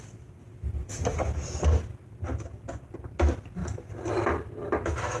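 Portable wooden tabletop easel being handled: a series of wooden knocks and clacks, with sliding and rubbing between them. The loudest knock comes about one and a half seconds in.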